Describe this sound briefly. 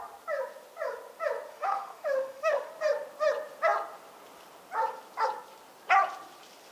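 Petit Basset Griffon Vendéen hound baying while following game on scent, in a run of barks.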